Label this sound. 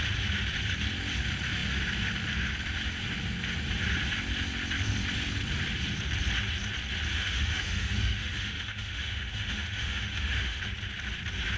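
motorcycle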